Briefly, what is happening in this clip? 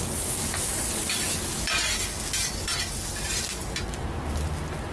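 Food sizzling on a flat-top griddle while a metal spatula scrapes and taps across the steel, scooping fried sausage slices, bean sprouts and egg into a paper cup.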